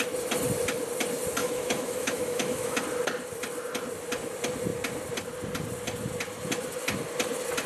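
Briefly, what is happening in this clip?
Ravenglass & Eskdale Railway diesel locomotive Douglas Ferreira running slowly on approach, its engine giving a rapid, regular knocking over a steady hum.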